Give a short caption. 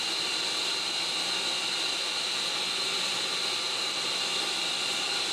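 Golf-course irrigation pump station running steadily in fill mode, its pump slowly filling the mainline: an even mechanical whir with a steady high whine over it.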